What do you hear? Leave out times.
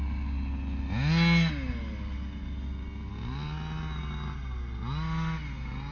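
Small two-stroke gas engine of a Losi DBXL large-scale RC buggy, revving up and down in quick bursts as it is driven over the jumps.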